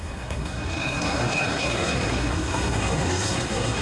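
Passenger train running, heard from inside the carriage: a steady low rumble that grows louder, with faint thin high tones over it for a second or so.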